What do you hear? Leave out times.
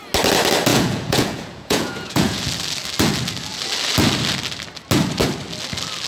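Aerial fireworks display: an irregular series of about a dozen sharp bangs as shells burst overhead.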